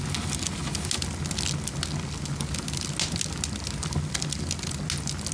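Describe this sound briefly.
Wood fire crackling in a fireplace: scattered, irregular pops and snaps over a faint low hum.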